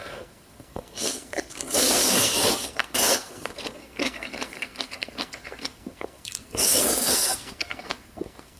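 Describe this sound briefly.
Close-miked slurping and chewing of instant ramen noodles.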